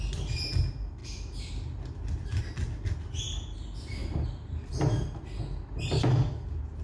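A whole tuna being handled and cleaned on a plastic cutting board over a stainless-steel sink: short squeaks and scrapes throughout, with two louder knocks in the second half, the last the loudest.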